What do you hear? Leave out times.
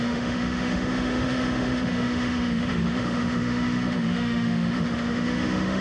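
Aprilia sportbike engine heard from the rider's seat.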